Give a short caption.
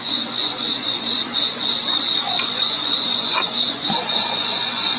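Crickets chirping in a steady, rapidly pulsing high trill, with a few sharp clicks scattered through.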